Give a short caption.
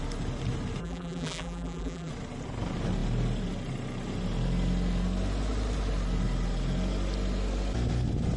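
Engine of an all-terrain vehicle on large low-pressure tyres running as it crawls over rough ground, its pitch rising and falling with the throttle, with scattered knocks and scrapes from the bumps and brush.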